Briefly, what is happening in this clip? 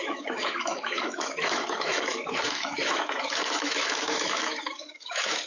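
Water gushing into the steel hopper of a 6-inch Gold Rat highbanker and sluicing through it, with gravel and stones rattling against the metal as creek material is fed in by hand.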